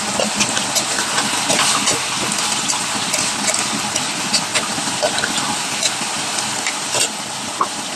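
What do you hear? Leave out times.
Chicken pieces crackling and popping in a pot on the stove, with irregular small pops throughout.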